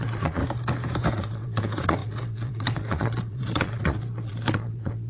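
A cat crunching dry food: a quick, irregular run of crunches that stops about five seconds in.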